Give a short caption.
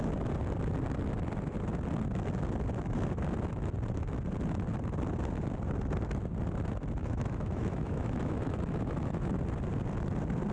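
Indian Springfield motorcycle being ridden at steady speed: a continuous rush of wind over the microphone mixed with road and engine drone, with no change in pace.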